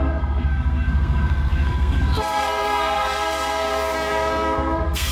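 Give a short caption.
GE B23-7 diesel locomotive sounding its air horn.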